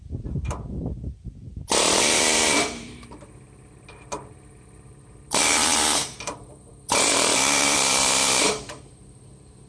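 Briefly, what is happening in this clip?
Pneumatic air hammer with a flat punch hammering at a seized, rusted top link pivot pin on a Ford 660 tractor's rear end, trying to drive it out.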